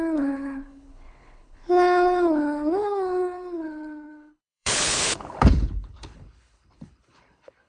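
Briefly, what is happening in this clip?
A little girl's voice humming a slow wordless 'la la la' tune in two short phrases.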